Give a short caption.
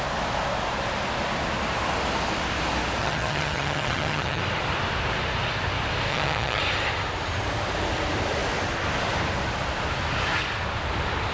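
Boeing 737-700 airliner's CFM56 jet engines during landing: a loud, steady rush of engine noise.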